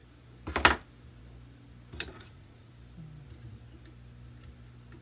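Aluminium parts of a homemade pneumatic rifle clicking and knocking together as they are fitted: one sharp clack about half a second in, a lighter one a little later, and small taps near the end, over a steady low hum.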